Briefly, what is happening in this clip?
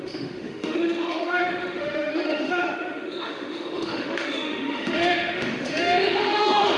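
Basketball bouncing on a hardwood gym floor, the knocks irregular and echoing in the hall.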